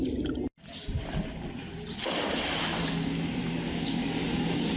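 A thrown cast net landing on pond water: a sudden splash about two seconds in that hisses away over about half a second as the weighted rim strikes the surface. Before it, water dribbles from the wet net as it is gathered.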